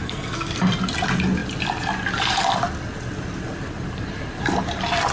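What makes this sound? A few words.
pouring water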